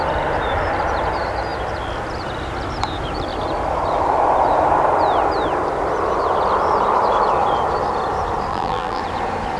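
Distant jet aircraft engine noise, a steady rush that swells twice, with small birds chirping throughout.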